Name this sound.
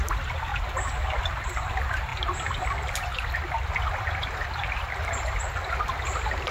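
creek water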